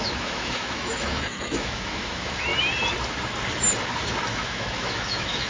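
Small finches in an aviary giving a few short, high chirps and call notes, the loudest about a second in.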